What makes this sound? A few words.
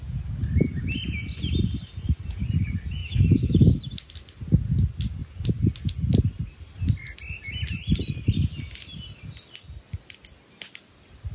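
birds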